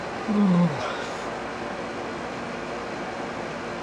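A young man yawning aloud, a short groan that falls in pitch about half a second in. A room air conditioner runs steadily underneath.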